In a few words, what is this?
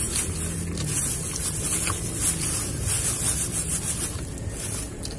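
plastic bag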